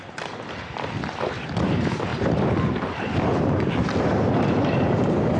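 Wind buffeting a helmet-mounted action camera's microphone as the wearer skates up the ice, turning loud about two seconds in and staying loud. A few sharp clicks come in the first second and a half.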